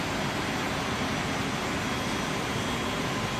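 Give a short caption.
Steady machinery noise of a chilled water pump room, with pumps running and water moving through the pipework, and a faint steady whine.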